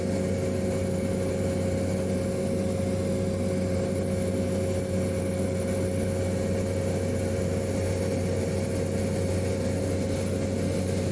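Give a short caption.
Small propeller aircraft heard from inside the cabin in flight: a loud, steady engine and propeller drone with a constant hum and whine.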